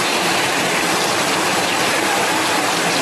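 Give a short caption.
Steady rush of running water from a park pond's fountain.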